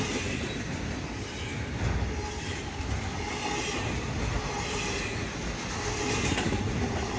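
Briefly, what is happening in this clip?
A freight train's intermodal container and trailer cars rolling past at close range, the wheels clicking steadily over the rail joints.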